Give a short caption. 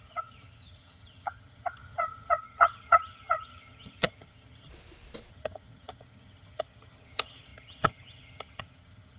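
Wild turkey yelping.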